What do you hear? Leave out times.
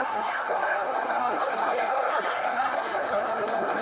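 Sitcom laugh track: a crowd of people chuckling and laughing together without a break.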